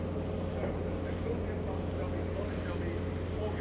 London Borough of Newham, UK - view over Olympic site
14 March 2012